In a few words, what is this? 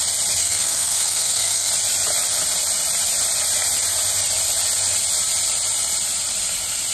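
frying food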